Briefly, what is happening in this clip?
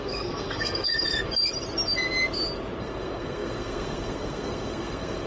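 Freight train hauled by an ST44 (M62-type) diesel locomotive rolling slowly past on the track.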